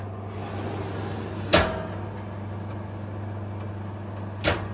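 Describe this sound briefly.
Electric oven running with a steady low hum.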